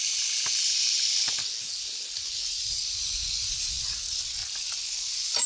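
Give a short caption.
Several rattlesnakes rattling at once, a continuous dry high buzz, the defensive warning rattle.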